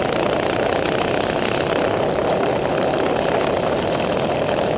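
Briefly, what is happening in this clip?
Small single-cylinder four-stroke minibike engines running steadily while cruising, heard from on the bike.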